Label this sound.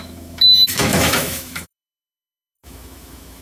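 toaster oven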